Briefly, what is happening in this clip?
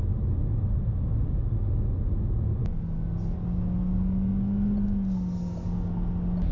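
Renault Austral with a 1.3-litre four-cylinder mild-hybrid petrol engine, heard in short cuts.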